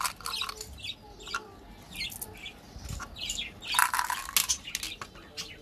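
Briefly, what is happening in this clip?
Candy packaging being handled.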